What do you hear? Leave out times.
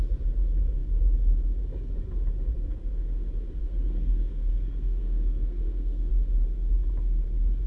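Steady low rumble heard inside the passenger cabin of a moving DB Class 612 diesel multiple unit: the underfloor diesel engines and the wheels running on the track.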